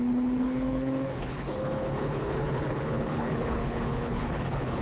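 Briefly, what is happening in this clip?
BMW M50B25 2.5-litre straight-six, heard from inside the E28's cabin, pulling hard under acceleration with its pitch rising through the revs.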